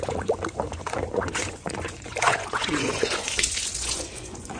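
Chenille microfiber wash mitt sloshed and swirled in a bucket of soapy water, then lifted out with water pouring and dripping off it; irregular splashing that eases near the end.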